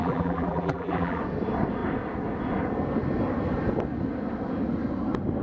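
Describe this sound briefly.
Airbus A320 jet engines running at low taxi thrust as the airliner rolls past: a steady rumble with a faint high whine.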